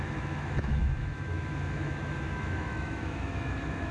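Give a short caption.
Cabin noise of an Airbus A319 in its climb after take-off: a steady engine and airflow drone with steady whining tones over a low hum.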